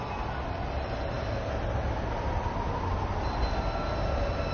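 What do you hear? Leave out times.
Low rumble with a rapid flutter, growing steadily louder, with a faint wavering whine above it.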